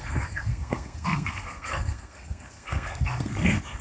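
A red kelpie and a border collie play-fighting, making short, scattered dog vocal sounds.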